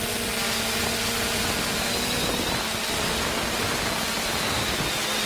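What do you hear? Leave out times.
3DR Solo quadcopter's electric motors and propellers humming steadily, their several tones drifting up and down in pitch as the drone holds and adjusts its flight, with wind noise on the onboard camera's microphone.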